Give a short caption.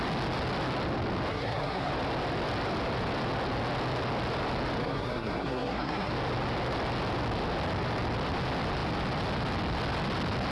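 A car driving at a steady speed on a paved road: loud, even road and engine noise.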